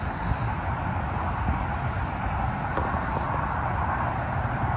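Steady low outdoor rumble with no distinct source, with one faint click about two and a half seconds in.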